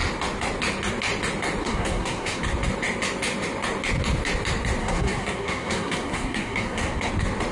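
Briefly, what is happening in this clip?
Rapid, steady hand percussion on a patient's back: a continuous run of quick dull pats, chest physiotherapy meant to loosen secretions in the lungs.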